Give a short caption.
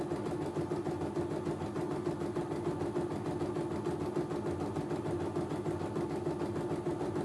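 CNY E900 computerized embroidery machine stitching a design at steady speed, with a fast, even needle chatter, as a test stitch-out.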